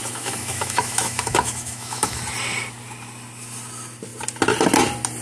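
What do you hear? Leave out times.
Clicks, rattles and knocks of hands working wires and spade connectors on a circuit board inside an electric fence charger's plastic case, coming in a handful of short clusters over a steady low hum.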